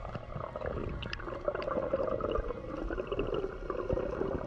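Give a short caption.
Underwater sound picked up by a diving camera.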